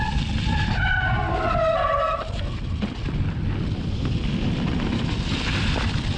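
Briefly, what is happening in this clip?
Mountain bike descending a wet, muddy trail at speed: tyres rolling and skidding over mud and fallen leaves, with knocks and rattles from the bike and a steady rush of air.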